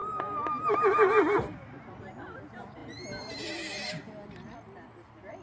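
A horse whinnying twice. The first whinny is long and loud with a quavering pitch, and a shorter, higher-pitched whinny follows about two and a half seconds in.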